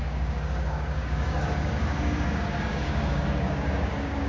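Steady low engine drone, getting a little louder about one and a half seconds in.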